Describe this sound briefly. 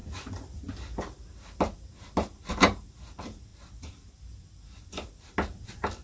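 Hands and a screwdriver handling the plastic interior trim of an RV roof vent fan: irregular clicks and knocks.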